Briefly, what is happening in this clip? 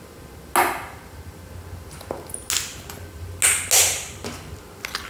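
Hands handling small plastic and glass items, a plastic bowl, a nail polish bottle and tubes, over a glass dish of slime: a series of separate clatters, taps and rustles with quiet gaps between them.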